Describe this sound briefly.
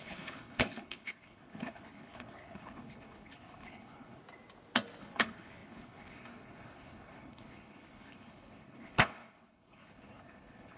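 Handling rustle and a few sharp, separate clicks and knocks of plastic and metal as a heavy-duty multi-pin power connector is handled and pushed into the socket of an electrical control box.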